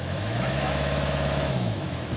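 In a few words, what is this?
engine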